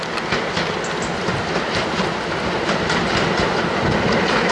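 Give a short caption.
Diesel-hauled train passing.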